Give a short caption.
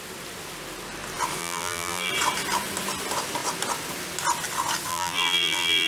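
Tomato, onion and green chillies sizzling gently in a metal kadai.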